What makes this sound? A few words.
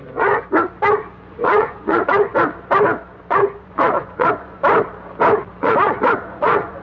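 dog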